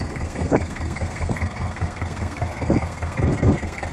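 Boat engine running at idle with a steady low throb, and a few short, sharper sounds over it about a second in and near the end.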